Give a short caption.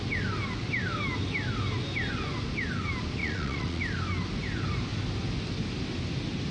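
Storm rain falling steadily on a city street.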